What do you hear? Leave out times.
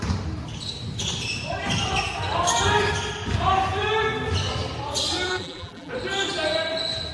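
A basketball game in a large sports hall: the ball bouncing on the wooden court and shoes on the floor, with players and spectators calling out almost all the way through.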